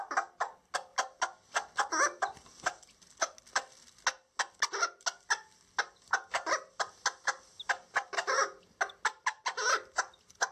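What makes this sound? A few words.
hen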